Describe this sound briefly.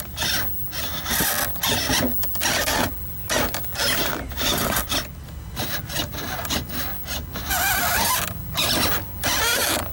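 RC rock crawler's 12-turn brushed 550 motor and geared drivetrain whirring in short, irregular bursts of throttle as the truck crawls over rocks.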